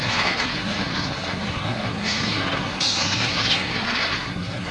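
Derailing Conrail freight train: cars rolling, grinding and scraping along the track in a loud, continuous rumble, with a high metallic screech from about two to four seconds in.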